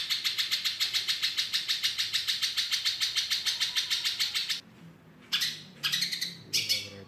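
Long-tailed shrike (cendet) giving a fast, harsh chattering call of about ten notes a second, which breaks off about four and a half seconds in and resumes in several short bursts.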